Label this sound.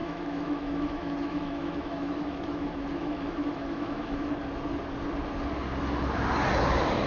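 engine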